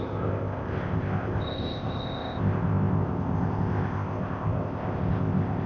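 Steady engine and road noise from a moving vehicle, heard while riding in or on it. A thin high tone sounds briefly twice in the first couple of seconds.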